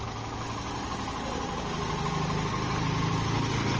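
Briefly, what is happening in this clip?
Hero Glamour Xtech's 125 cc single-cylinder engine idling with a steady low hum, gradually getting louder.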